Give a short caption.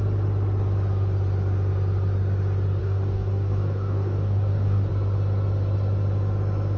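Heavy earthmoving machine's diesel engine running steadily under a constant low hum.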